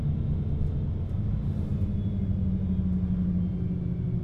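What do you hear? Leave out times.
VDL Citea LLE 120 city bus engine with its Voith automatic gearbox, running under way: a deep, continuous engine drone whose pitch rises and falls as the bus speeds up and slows.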